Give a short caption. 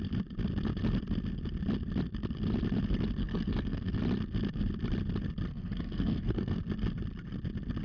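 Steady, loud rush of wind buffeting the microphone together with rolling rumble from a handlebar-mounted camera on a dog-pulled rig moving fast over a paved road.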